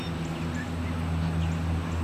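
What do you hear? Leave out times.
A steady low mechanical hum, like a motor running nearby, with faint scattered bird calls over it.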